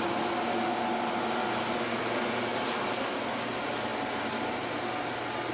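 Amtrak Amfleet passenger cars rolling past close by: a steady rush of steel wheels on rail with a faint hum.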